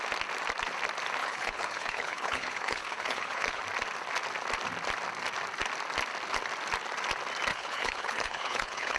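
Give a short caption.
Audience applause.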